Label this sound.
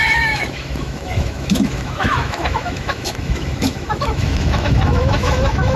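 chicken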